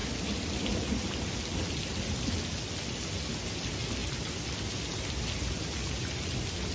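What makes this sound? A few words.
rain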